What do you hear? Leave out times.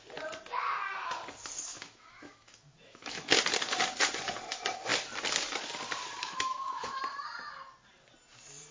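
Large plastic bag of Epsom salt crinkling and rustling as a stainless steel measuring cup is dug in and scooped full of salt, in two long stretches.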